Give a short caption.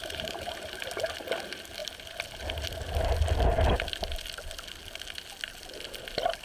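Water sloshing and rushing around a submerged camera, muffled as heard underwater.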